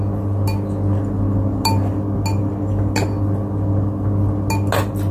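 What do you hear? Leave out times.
Chopsticks clicking and scraping now and then against a ceramic bowl while noodles are eaten.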